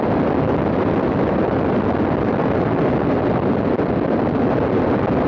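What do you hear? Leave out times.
Steady, loud rush of wind over the microphone mixed with the drone of an aircraft's engine in flight, unchanging throughout.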